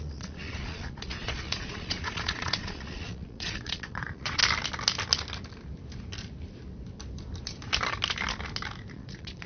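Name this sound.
spray can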